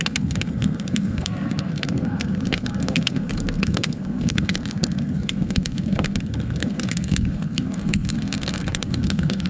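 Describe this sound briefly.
Wood campfire with split logs burning: continuous irregular crackling with frequent sharp pops, over a low steady rumble.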